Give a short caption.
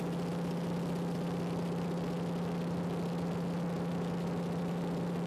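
de Havilland Beaver floatplane's engine and propeller droning steadily in cruise, heard loud from inside the cabin, with a strong low hum running under it.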